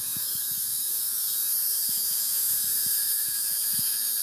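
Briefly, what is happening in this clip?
Electric tattoo machine running with a steady buzzing hum that does not change in pitch, with a few faint knocks of handling.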